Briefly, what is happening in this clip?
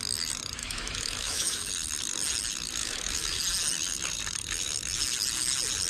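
Ultralight spinning reel being cranked, its gears whirring and ticking as line winds in, stopping briefly a few times between spells of winding.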